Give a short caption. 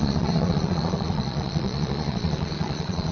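Insects trilling steadily at a high, even pitch, over a low, rapidly pulsing hum.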